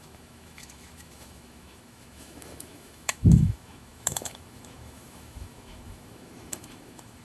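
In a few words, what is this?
window switch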